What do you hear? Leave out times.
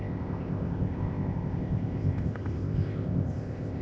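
Steady low engine drone from a Great Lakes bulk freighter manoeuvring astern, with a faint steady high whine above it; the drone eases slowly.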